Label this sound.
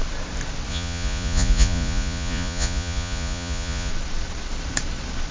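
computer mouse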